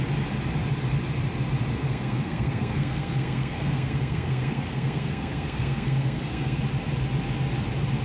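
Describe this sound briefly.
Liebert Challenger precision air conditioner running with its fan at full speed after being switched on remotely.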